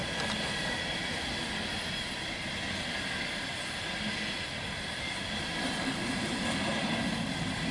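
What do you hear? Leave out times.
Empty open-top coal hopper cars of a freight train rolling steadily past at close range: a continuous rumble of steel wheels on rail, with steady high-pitched wheel squeal ringing over it.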